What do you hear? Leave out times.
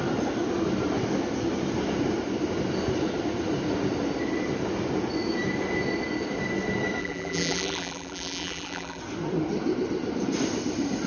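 Electric trains running on the tracks beside the platform.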